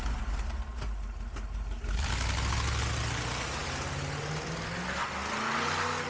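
1956 Ford Thunderbird's 312 V8 revving. It blips up and settles at the start, climbs in a longer rev about four to five seconds in, then drops back, and fades out at the end.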